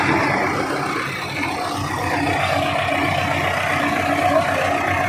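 Old farm tractor's diesel engine running steadily while it pulls a heavily loaded trailer, the load heavy enough to lift the tractor's front wheels. The level dips slightly about one and a half seconds in, then holds steady.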